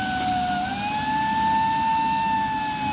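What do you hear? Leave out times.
A siren wailing in a repeating cycle: each cycle rises quickly.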